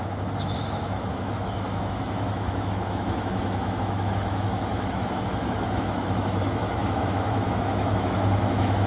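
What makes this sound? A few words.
diesel locomotive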